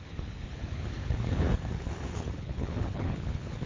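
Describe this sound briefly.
Triumph Tiger 955i motorcycle's three-cylinder engine running on the move, with wind on the mirror-mounted microphone.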